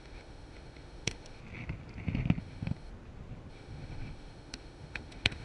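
Metal hive tool and wooden frames knocking and clicking against the hive box as a frame is pried loose and lifted out of a honeybee hive. There are a few sharp clicks, one about half a second in and several close together near the end, the loudest just before it ends.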